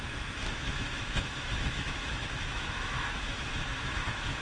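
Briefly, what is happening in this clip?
Yamaha FZ-07's parallel-twin engine running at a steady cruising speed, mixed with wind rushing over the microphone.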